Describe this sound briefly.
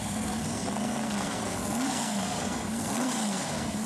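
1973 Corvette's big-block Chevy V8, with a wild cam and open exhaust, idling steadily.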